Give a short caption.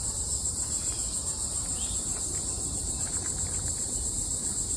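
A steady, high-pitched chorus of insects buzzing.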